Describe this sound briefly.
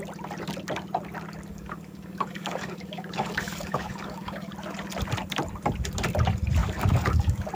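Water sloshing and slapping against the hull of a small fishing boat at sea, with scattered knocks and drips as a handline is pulled in by hand, over a steady low hum.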